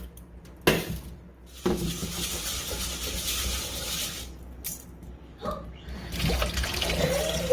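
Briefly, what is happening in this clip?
Kitchen tap running into a rice cooker's inner pot in a stainless steel sink as rice is rinsed, in two spells.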